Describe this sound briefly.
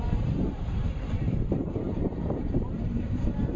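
Stadium crowd noise: many voices shouting and talking at once over a steady low rumble of wind on the microphone.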